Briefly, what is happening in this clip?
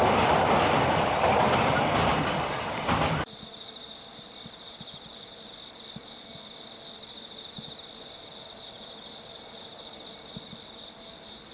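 Freight container wagons running over a railway bridge, a loud steady rumble with clickety-clack of wheels on rail joints.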